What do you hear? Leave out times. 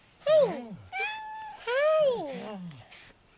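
A cat meowing repeatedly while being brushed: about six drawn-out calls, some held level and some arching up and falling away in pitch.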